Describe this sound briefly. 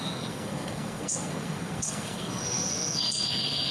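Birds calling.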